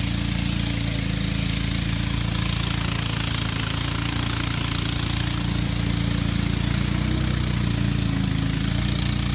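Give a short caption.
Engine of a long wooden river boat running steadily at cruising speed, holding one pitch, with the hiss of water rushing past the hull.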